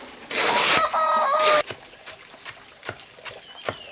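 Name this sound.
knife chopping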